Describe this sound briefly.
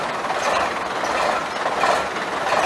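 Vintage London Transport RT double-decker buses' diesel engines running and moving off, in several short segments broken by brief silent cuts.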